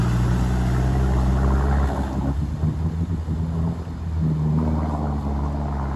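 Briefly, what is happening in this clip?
Toyota Prado 90 Series 4WD crossing a deep river.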